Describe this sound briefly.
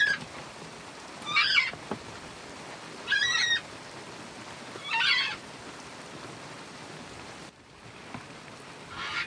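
Sailboat mast winch squealing with each turn of the winch handle as the sail is hoisted.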